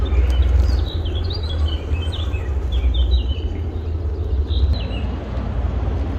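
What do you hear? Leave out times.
Songbirds chirping in short, scattered calls.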